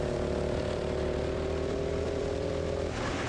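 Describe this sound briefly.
Go-kart engine running at speed.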